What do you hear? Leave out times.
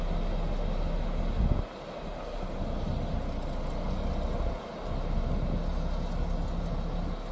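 DB class 218 diesel-hydraulic locomotive running as it pulls away at low speed with a works train, its diesel engine humming steadily.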